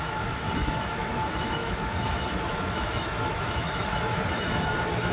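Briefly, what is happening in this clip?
A 10-ton forklift's engine running steadily as it drives carrying a loaded shipping container, a continuous low rumble with a faint steady whine above it.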